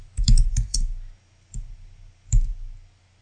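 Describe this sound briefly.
Keystrokes on a computer keyboard, typing a terminal command.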